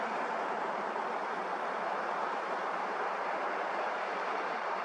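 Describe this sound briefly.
Motor vehicles on a tarmac road.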